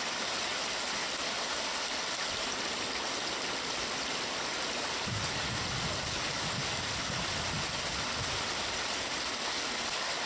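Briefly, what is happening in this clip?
Steady rush of running water from a stream.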